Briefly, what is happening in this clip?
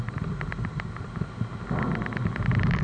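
Car driving slowly across a ferry's steel loading ramp onto the car deck: a low steady rumble.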